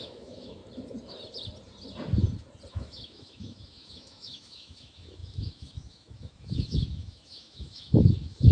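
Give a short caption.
Small birds chirping repeatedly.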